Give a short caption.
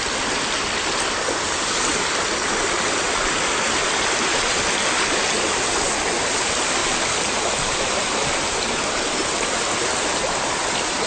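Small forest creek running over rocks: a steady splashing hiss of flowing water, growing slowly louder.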